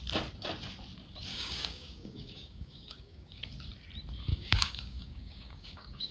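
Mixed-breed dog chewing and crunching a napa cabbage leaf: soft, irregular wet crunches and clicks, with one sharper crack a little before five seconds.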